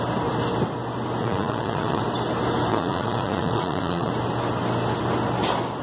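Steady machinery noise of a packing plant: an even rush with a constant low hum underneath.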